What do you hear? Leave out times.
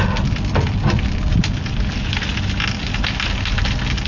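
Steady crackling and popping of the foam bedding under a boat's fuel tank giving way as a scissor jack slowly lifts the tank, with rain pattering throughout.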